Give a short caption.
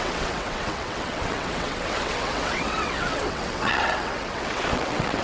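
Small waves washing on a shore, a steady rushing surf sound with some wind.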